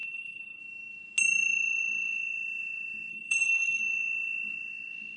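High-pitched metal chime struck twice, about two seconds apart. Each strike rings out as one clear note with a few higher overtones and fades slowly, and the ring of an earlier strike is still fading at the start.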